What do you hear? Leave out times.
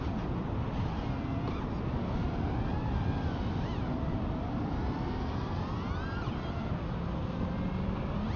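A 5-inch FPV freestyle quadcopter's motors and propellers whining, the pitch swooping up and down again and again with the throttle, over a steady rushing background.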